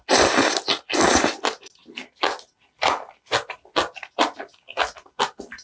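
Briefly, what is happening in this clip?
Close-miked eating of green onion kimchi and kalguksu noodles: a steady run of crunchy, wet chewing clicks.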